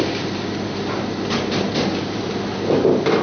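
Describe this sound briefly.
Minced meat sizzling in a hot wok over a gas burner, with a steel wok ladle clanking and scraping against the wok several times.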